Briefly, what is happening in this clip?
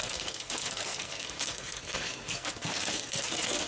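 A clear plastic zip-lock freezer bag crinkling and rustling in the hands as it is sealed and handled, a continuous run of small crackles.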